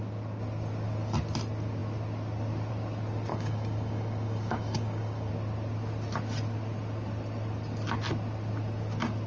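Kitchen knife chopping red onion on a wooden cutting board: irregular sharp knocks of the blade striking the board, some in quick pairs, over a steady low hum.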